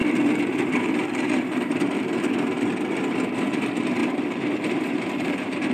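Belt-driven electric chaff cutter running steadily as a steady mechanical noise, its blades chopping straw fed into the chute.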